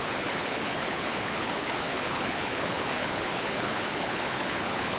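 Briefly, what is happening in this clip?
Waterfall rushing steadily: an even, unbroken wash of falling water.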